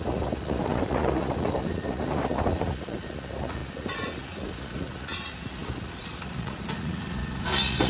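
Demolition excavator working its hydraulic crusher jaws into a concrete structure: a continuous, irregular crunching and rumbling of breaking concrete and falling rubble over the machine's engine. Short metallic screeches come about halfway through, and a louder crash of debris comes at the very end.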